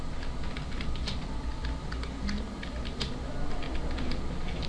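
Typing on a computer keyboard: irregular keystrokes, a few a second, over a steady low hum.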